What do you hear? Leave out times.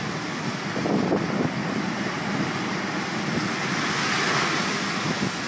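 Strong wind blowing over the microphone, with the wash of breaking sea waves underneath.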